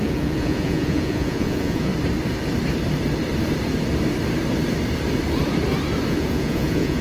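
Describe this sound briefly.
Freight train of open box wagons rolling past: a steady rumble of steel wheels on rail.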